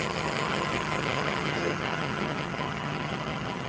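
Ambulance van's engine idling steadily, heard as a constant rumble and hiss.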